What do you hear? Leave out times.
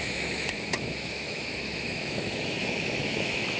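Jetboil canister gas stove burning with a steady roar under its cooking cup, freshly lit.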